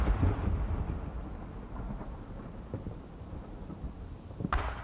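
Aerial fireworks shells bursting. The rumbling tail of one bang dies away over the first second or so, and another sharp bang comes near the end.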